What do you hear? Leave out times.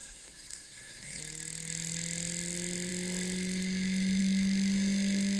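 Hand-spun magnet spin top whirring above a Bedini circuit's coil.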